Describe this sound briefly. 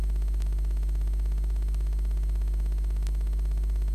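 A steady low electrical hum with a faint hiss, unchanging throughout, and a few faint, sharp ticks scattered through it.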